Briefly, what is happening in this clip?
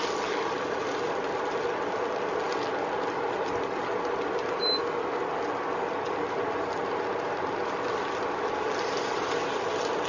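Egg frying in oil in a non-stick frying pan: a steady crackling sizzle over a steady hum, with a nylon spatula scraping and pressing the egg now and then.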